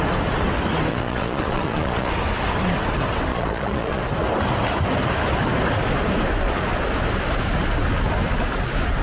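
Sea waves breaking and washing on the shore, a steady rush, with wind rumbling on the microphone.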